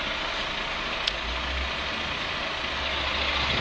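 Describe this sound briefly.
Heavy diesel truck engine idling steadily, heard from inside a truck cab, with a few brief louder swells.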